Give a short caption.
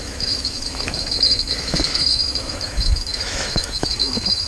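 Steady high insect chirring from the grassy bank, with scattered light clicks and rustles as a spinning rod is handled among reeds and branches.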